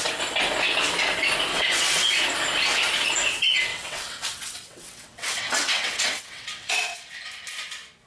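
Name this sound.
chain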